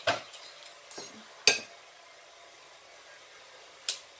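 Kitchenware clinks and knocks as a glass mixing bowl and a metal flan mold are handled to pour batter: three sharp knocks in the first two seconds and a lighter, higher click about four seconds in.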